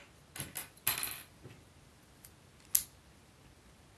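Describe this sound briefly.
Plastic Lego bricks clicking as they are handled and pressed together.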